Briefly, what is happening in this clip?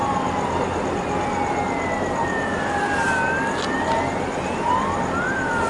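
Sirens wailing, several overlapping tones sliding slowly up and down in pitch over a steady background hiss.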